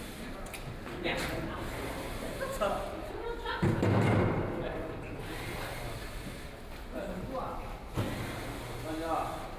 Huangpu District, Shanghai - Erection of walls
Construction workers are arranged exhibition, the third floor, The museum exhibition is arranged, Binaural recording, Zoom H6+ Soundman OKM II (Power Station of Art 20131129-1)
Huangpu, Shanghai, China, 29 November